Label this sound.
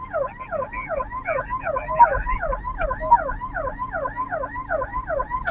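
siren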